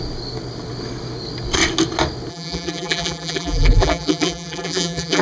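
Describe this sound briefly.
Small metal pliers clicking and scraping against the circuit board and plastic case inside a bug zapper racket's handle, while trying to grip a resistor in a tight space.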